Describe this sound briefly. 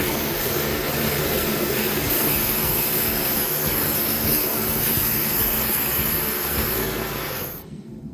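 Pressure washer running, its jet spraying steadily onto a metal calf trough, with a motor hum under the hiss of the water.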